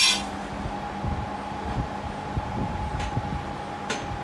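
Steel square-pipe folding table frame clanking as it is handled and unfolded: one sharp metallic clank about a quarter second in, then a couple of lighter clicks near the end, over a steady hum.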